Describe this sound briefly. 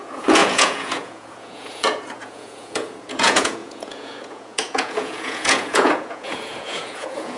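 Scattered plastic clicks and knocks as hands handle a desktop PC and load a disc into its optical drive tray, over a faint steady hum.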